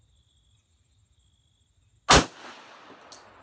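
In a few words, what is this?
pistol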